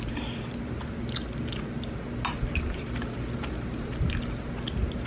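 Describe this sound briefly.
A person chewing a mouthful of food close to the microphone, with wet mouth clicks and smacks scattered throughout.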